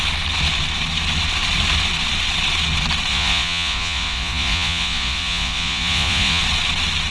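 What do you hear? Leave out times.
Steady wind buffeting and tyre-on-asphalt road noise from a moving car, picked up by a camera mounted on the outside of the front wing beside the front wheel, with a deep rumble and a constant hiss.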